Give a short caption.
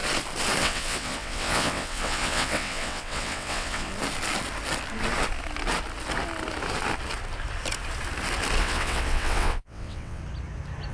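Woven plastic sack rustling and crinkling in quick, dense crackles as it is stuffed with broccoli and twisted shut.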